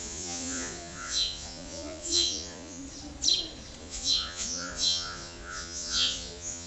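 House sparrows chirping faintly: a loose string of short, high chirps, about two a second.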